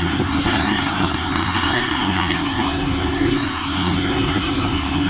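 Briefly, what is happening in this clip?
Dirt bike engine running at a steady pitch while riding a rough trail, heard from a camera mounted on the bike, with wind and trail noise mixed in.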